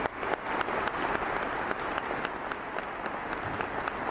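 Audience applauding steadily, many hands clapping at once: sustained applause at the end of a talk.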